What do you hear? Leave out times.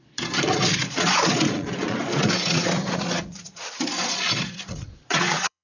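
Shovel scooping and scraping wet concrete, with the mix scraping and crunching as it is thrown into place, in several short stretches that cut off suddenly into silence.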